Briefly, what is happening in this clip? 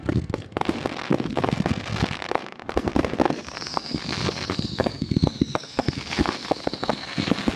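Badaboom fireworks finale going off in a continuous barrage of rapid launches, bangs and crackling bursts.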